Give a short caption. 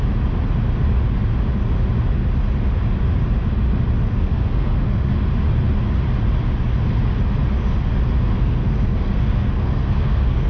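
Tohoku Shinkansen train running at high speed, heard from inside the passenger cabin: a steady, heavy low rumble with a rushing hiss over it, unchanging throughout.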